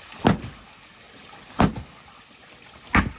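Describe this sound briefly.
A hand-held wooden pole rammed down again and again onto loose soil to tamp it firm.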